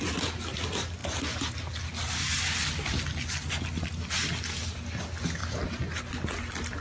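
Basset hound puppies eating soft mush from a dish: a run of many small, irregular wet lapping and smacking clicks.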